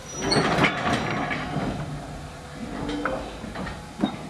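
Goods wagons of a steam-hauled train running, heard from aboard. A louder spell of noise comes about half a second in and lasts about a second and a half, and sharp clanks follow near the end.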